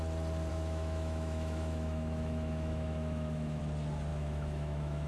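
Motorized fishing kayak underway, its motor running at a steady pitch: a constant drone with a steady higher hum above it.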